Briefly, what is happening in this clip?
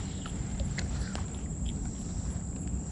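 Steady high-pitched drone of insects, with scattered faint clicks and a couple of short chirps over it.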